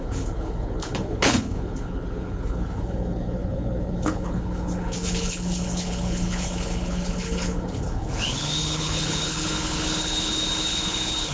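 Automatic sink faucet in an M7 commuter-train restroom running water into the basin for a few seconds, over the car's steady running rumble. There is a sharp knock about one and a half seconds in. Near the end a steady high whine rises in, holds, and falls away.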